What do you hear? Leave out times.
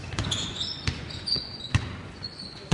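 Basketball dribbled on a hardwood gym floor.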